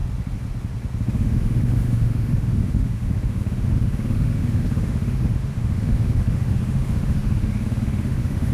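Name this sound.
dirt bike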